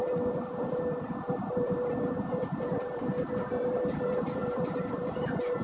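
Small electric polishing tool running steadily: a constant mid-pitched hum over a rough hiss.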